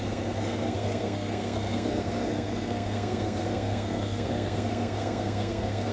Table Fan
wind, machine, blow, fan, blowing, air